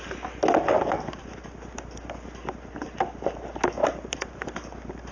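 Handling noise from a handheld camera being moved and set down: a quick cluster of sharp knocks and clicks about a second in, then scattered lighter taps and clicks.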